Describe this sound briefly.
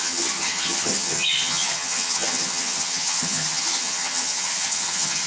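Onion and ginger-garlic-chilli paste with turmeric sizzling steadily in hot oil in a steel kadai.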